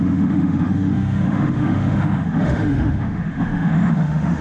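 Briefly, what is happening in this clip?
Motorbike engine running under way.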